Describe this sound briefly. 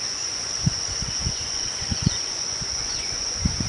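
Many tropical forest birds chirping and calling over a steady high insect drone.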